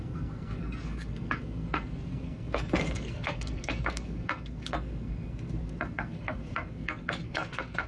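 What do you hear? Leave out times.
Eating sounds and candy wrapper handling.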